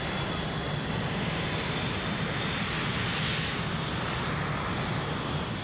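RAAF F/A-18 Hornet jet fighters taxiing, their twin F404 turbofans running at low power. The engines make a loud, steady jet noise with a high turbine whine on top, which eases slightly near the end.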